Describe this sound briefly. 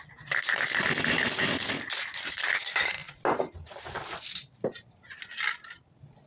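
Aerosol spray paint can hissing in short bursts, with a few sharp clicks in between.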